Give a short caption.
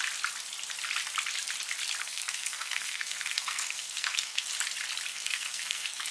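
Light rain shower falling onto wet paving stones and shallow puddles: a steady, mostly high-pitched hiss made of countless small drop impacts.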